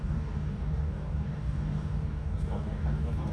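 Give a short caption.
Boeing 787 passenger cabin noise: a steady low rumble with a faint steady hum, under faint voices of other passengers.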